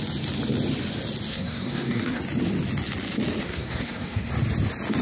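A handheld firework spraying sparks: a steady rushing hiss with faint ticks and no loud bangs.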